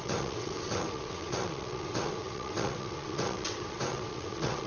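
Small 12 V diesel air heater running, its fuel pump knocking in a steady rhythm, a little under two knocks a second, over the even rush of the heater's fan and burner.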